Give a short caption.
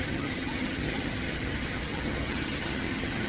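Container freight train passing close by, its wagons' wheels rolling over the rails in a steady rumble.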